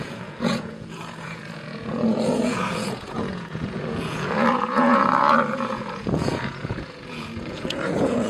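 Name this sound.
lion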